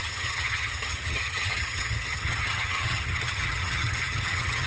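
Wind buffeting the microphone in heavy, uneven gusts, over a steady hiss of a wooden krňačka ski-sled's skis sliding on packed snow at speed.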